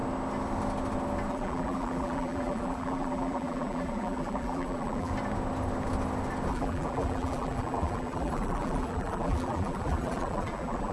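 Steady road drone inside a moving RV at highway speed on a wet road: engine and tyre noise with a constant low hum.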